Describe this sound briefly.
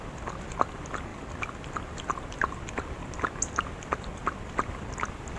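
Puma lapping water from a small pond.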